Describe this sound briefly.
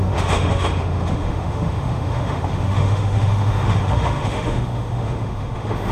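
Equipment trailer loaded with a skid steer being towed, with continuous road rumble and a steady clatter of rattling metal.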